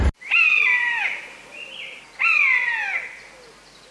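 An animal calling twice, about two seconds apart: each call is high-pitched and falls in pitch over less than a second.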